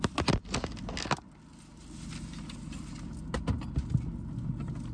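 Clicks and knocks of a phone being handled and set in place, clustered in the first second and a half and again about three and a half seconds in, over a steady low car-cabin hum.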